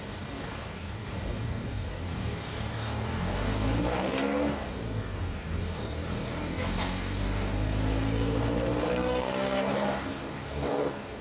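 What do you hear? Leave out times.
Street traffic with a motor scooter's engine rising in pitch as it accelerates.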